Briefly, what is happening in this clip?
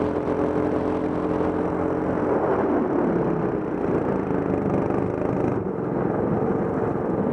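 Racing kart's engine heard from on board.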